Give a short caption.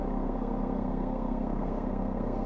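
Steady mechanical hum inside a parked car's cabin, with a couple of light clicks.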